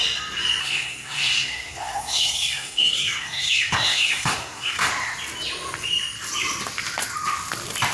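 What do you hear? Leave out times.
Birds chirping and calling, with frequent sharp clicks and rustles that are the loudest sounds.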